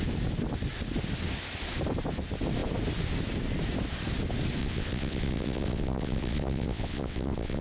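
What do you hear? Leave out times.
Strong gusty wind buffeting the microphone in a monsoon storm.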